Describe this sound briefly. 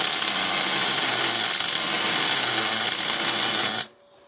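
MIG welding arc from a spool gun feeding 1 mm aluminium wire into 4 mm aluminium plate.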